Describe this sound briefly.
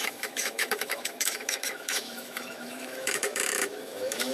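Metal spoon scraping and clicking against a steel kadai as stir-fried noodles are tossed and mixed, in quick irregular clicks.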